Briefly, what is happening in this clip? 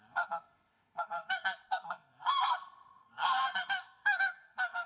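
Pinkfoot Hammer plastic pink-footed goose call, sounded by coughing into it with cupped hands.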